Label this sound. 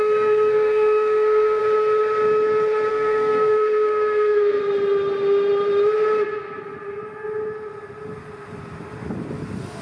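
steam locomotive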